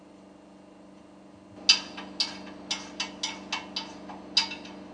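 Sharp metal clicks and clinks, irregular and about a dozen of them starting about two seconds in, the first the loudest, as the halves of a metal work table are fitted together around the engine's piston rod. A steady low hum runs underneath.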